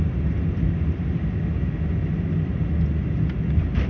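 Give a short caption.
Boeing 747's engines at takeoff power, heard inside the cabin over the wing: a steady, loud low rumble through the climb-out that slowly grows a little quieter.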